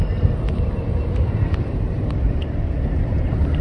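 Steady low outdoor rumble of background noise, without any distinct event standing out.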